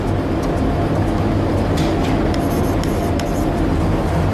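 A few short, scratchy writing strokes over a steady low background rumble.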